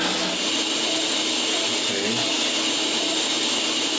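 Steady, even background hiss of room tone, with a faint, brief voice-like sound about two seconds in.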